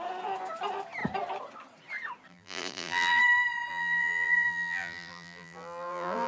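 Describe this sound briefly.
Many hens clucking together in short, choppy calls.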